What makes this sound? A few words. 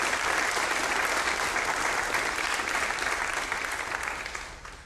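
applause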